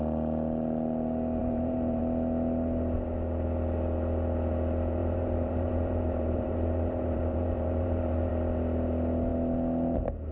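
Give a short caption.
Honda Civic FK2 Type R's turbocharged 2.0-litre four-cylinder through a modified exhaust, recorded at the tailpipes while driving.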